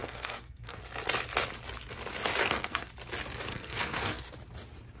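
Gift wrapping crinkling and rustling in irregular bursts as a wrapped gift is opened by hand, dying down near the end.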